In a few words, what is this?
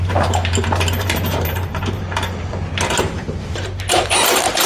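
impact driver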